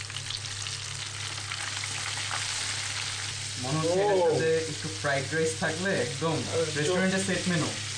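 Flour-coated chicken drumsticks deep-frying in a pan of hot oil: a steady sizzle and bubbling. From about halfway through, a person's wordless voice sounds over the frying, louder than it.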